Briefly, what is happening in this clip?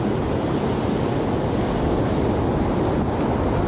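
Ocean surf from small shore-break waves breaking, a steady rushing noise, with wind on the microphone.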